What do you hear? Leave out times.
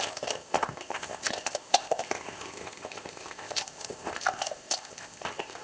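Close-up crunchy bites and wet chewing of Chaltteok Ice strawberry, a coated rice-cake ice cream.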